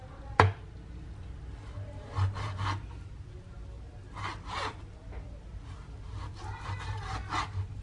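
Large knife slicing raw buffalo meat on a cutting board. One sharp tap of the blade on the board comes just under half a second in, followed by several drawn slicing strokes a few at a time.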